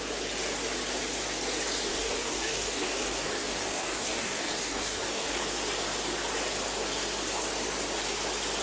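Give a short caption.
Aquarium water circulation: a steady rush of running water with a low pump hum underneath.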